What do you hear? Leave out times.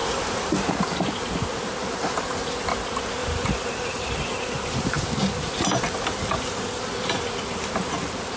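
Honeybees buzzing steadily around an opened five-frame nuc, with scattered knocks and clicks of a metal hive tool prying wooden frames loose.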